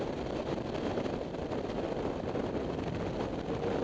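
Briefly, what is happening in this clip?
Steady wind noise over the microphone of a Honda CBR600F3 on the move at road speed, with its inline-four engine running underneath and its pitch rising and falling slightly a couple of times.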